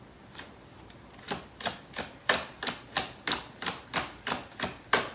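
A tarot deck being shuffled overhand by hand, with packets of cards patting down onto the deck in a steady rhythm of about three soft taps a second, starting about a second in.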